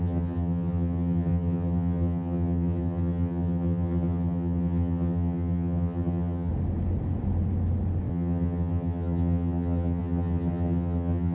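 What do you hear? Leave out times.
Steady low rumble of engines and rushing air heard inside the cabin of an Airbus A321neo airliner with Pratt & Whitney PW1100G geared turbofans, descending on final approach.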